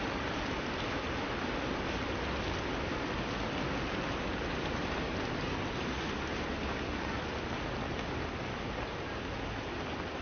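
Steady rain falling and pattering, heard from under an umbrella: an even, unbroken hiss.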